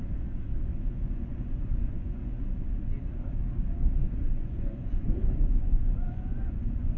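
Steady low rumble of a FrontRunner commuter train in motion, heard from inside the passenger car as it rolls along the track.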